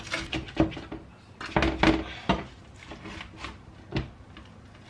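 A knife and then a plastic spatula scraping and knocking against a baking dish as a baked potato lasagna is cut and a portion lifted out: a string of irregular short clicks and scrapes, loudest about two seconds in.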